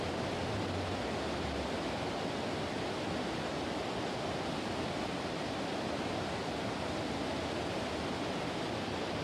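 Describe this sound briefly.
Steady rushing outdoor background noise, even throughout, with no calls from the soaring eagles.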